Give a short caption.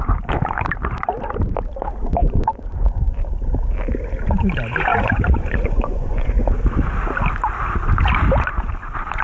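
Seawater sloshing and gurgling around a waterproof action camera as it bobs at and under the surface, muffled, with many small knocks and clicks of water against the housing.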